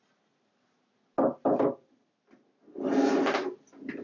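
Hollow vinyl shutter profile pieces knocking twice, sharply, about one and a half seconds in, followed a second later by a rough sliding scrape of plastic being moved on the wooden desk.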